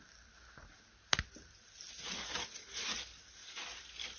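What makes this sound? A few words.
packing material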